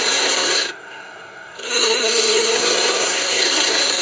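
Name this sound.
wood lathe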